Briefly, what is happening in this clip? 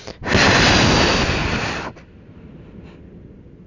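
A woman's long, loud exhale of effort, heard as a rushing noise on a close microphone as she lifts into a headstand, slowly fading.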